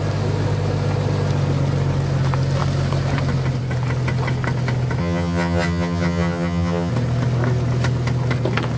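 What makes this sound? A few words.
car engine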